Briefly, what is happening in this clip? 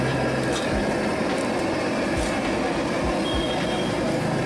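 A long metal ladle scraping and clicking against a large aluminium wok as noodles are stirred and scooped out, over a loud, steady din of noise.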